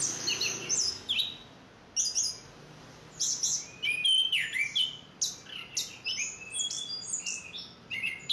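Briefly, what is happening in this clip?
Chestnut-capped thrush singing loudly in bursts of rapid, varied high whistled phrases that sweep up and down.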